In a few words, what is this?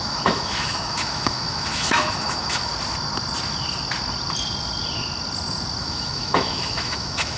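tennis racket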